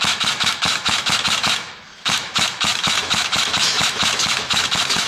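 Airsoft rifle firing a rapid string of shots, about seven a second, in a two-second burst, a short pause, then a longer burst of about three and a half seconds.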